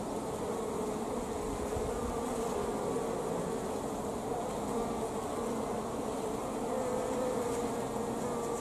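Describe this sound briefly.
Steady hum of many worker honeybees crowded together on a brood comb, its pitch wavering slightly as bees move.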